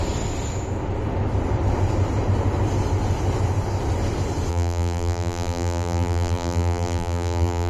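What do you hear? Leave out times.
MTR Island Line M-Train (Metro-Cammell CM-Stock) running in the tunnel, heard from inside the car: a loud, steady, thunder-like rumble of motors and wheels on the rails, from an old car with ageing machinery.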